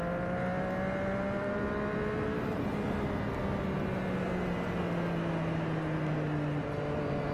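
Motorcycle engine heard from the rider's seat, dropping in pitch with a gear change just after the start, then pulling with rising revs for about three seconds before easing off and falling slowly. Wind and wet-road tyre hiss run underneath.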